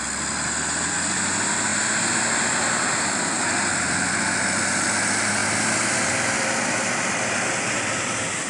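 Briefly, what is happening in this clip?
Surf and wind noise on the beach.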